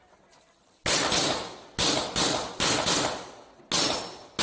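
Glock 17 9 mm pistol firing a string of about eight shots, mostly in quick pairs, each shot ringing off the concrete range walls.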